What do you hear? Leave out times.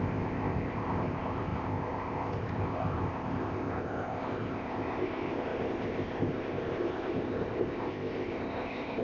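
Steady rumble of a car driving along, engine and tyre noise with no break.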